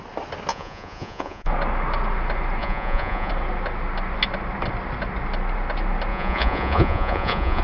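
Steady car engine and road noise, as a dashcam records it, starting abruptly about one and a half seconds in, with a few light clicks over it. Before that there is only a quieter background with scattered clicks.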